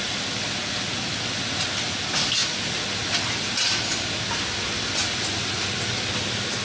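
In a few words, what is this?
air tool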